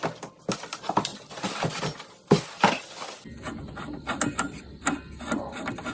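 Plastic wrap rustling, with irregular handling knocks, as a mini gas pocket bike is pulled out of its packaging. From about three and a half seconds in, small sharp clicks from a folding chrome footpeg being worked by hand.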